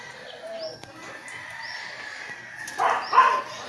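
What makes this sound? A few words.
dog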